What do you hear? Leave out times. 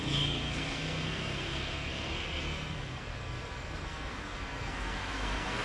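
Street traffic.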